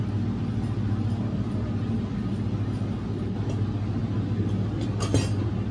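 Steady low hum, with one sharp metal clink about four and a half seconds in: a metal spatula knocking against an iron tawa while roti is turned over a gas burner.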